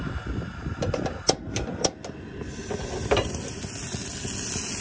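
Coleman propane camp stove being lit: a few sharp clicks as the burner knob is turned, then, from about two and a half seconds in, the hiss of the gas burner, growing steadily louder.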